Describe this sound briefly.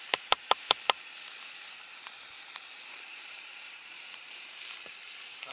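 Sliced potatoes and bacon frying over a campfire: a steady sizzle.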